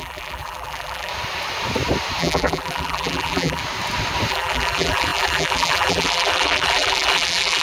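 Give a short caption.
Freight train hauled by DSB class MZ diesel locomotives passing close by: the sound grows from a distant rumble with a few low thumps to a loud, steady rolling of covered freight wagons over the rails, with rapid wheel clicking.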